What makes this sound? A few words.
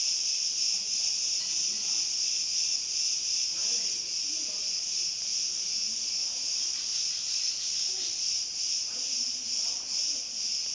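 insects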